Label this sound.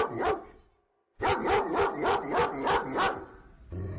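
dog, horse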